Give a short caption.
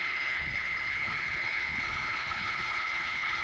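Jet engines of a Boeing 747-400F freighter running, a loud, steady high whine over a roar of engine noise.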